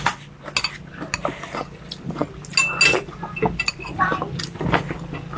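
Spoon clinking and scraping against a bowl while eating, with chewing between. The sharpest clinks come right at the start. A faint steady low hum runs underneath.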